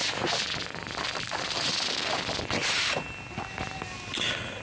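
Paper rustling and crackling for about three seconds as a folded quick start guide is handled and opened, then a single sharp click near the end.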